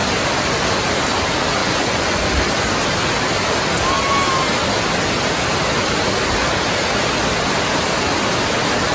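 A loud, steady, even rushing noise, like running water or wind, that starts abruptly and does not change, with a faint short chirp about three and a half seconds in.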